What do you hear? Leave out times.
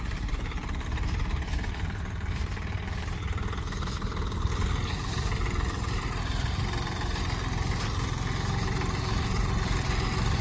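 Tractor diesel engine running steadily under load.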